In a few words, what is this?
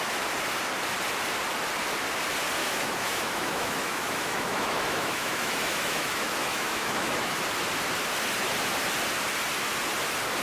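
wind noise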